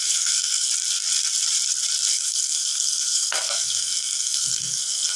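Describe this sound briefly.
Sliced onions sizzling in hot oil in a stainless steel pressure cooker, stirred with a wooden spatula that scrapes and knocks against the pot.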